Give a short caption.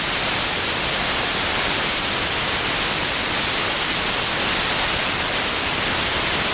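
Loud, steady static hiss with no other sound standing out from it.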